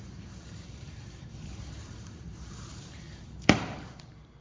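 Small paint roller rolling wet contact adhesive across a laminate sheet, a low steady rubbing. Near the end comes a single sharp knock, the loudest sound here, followed by quiet.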